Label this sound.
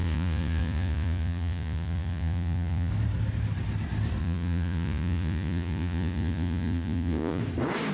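motorcycle engine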